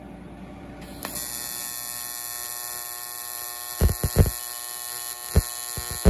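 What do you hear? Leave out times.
AC TIG welding arc on aluminum exhaust tubing.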